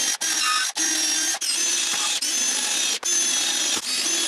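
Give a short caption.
Cordless drill running under load into a wooden trailer spar, pre-drilling for or driving 2.5-inch drywall screws, with a high whine over a rattling grind.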